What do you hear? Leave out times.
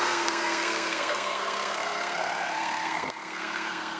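A homemade go-kart's lawn mower engine running at speed as the kart drives back and forth.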